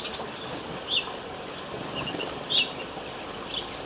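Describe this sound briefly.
Small garden songbirds giving repeated short, high chirps, with brief flurries of wingbeats as birds fly in and out at a seed feeder.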